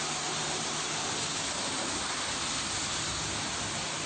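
Pressure-washer wand spraying water onto a tractor's rubber tires: a steady hiss of spray that holds an even level throughout.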